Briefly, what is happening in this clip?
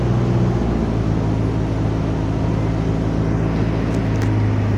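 Alexander Dennis Enviro200 single-deck bus running, heard from inside the rear of the saloon: a steady, deep engine hum.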